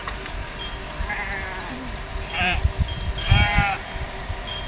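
Livestock bleating, three wavering calls about one and a half, two and a half and three and a half seconds in, over a steady low rush of wind on the microphone.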